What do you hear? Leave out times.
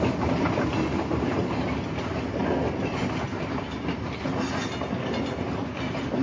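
O-gauge model train with a brass Dreyfuss Hudson locomotive running on three-rail track: a steady rumbling hum with fine clicking of wheels over the rails.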